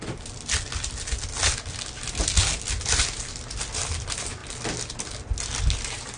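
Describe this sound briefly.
Handling of a small cardboard trading-card box.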